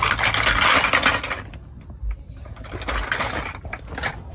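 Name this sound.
plastic blocks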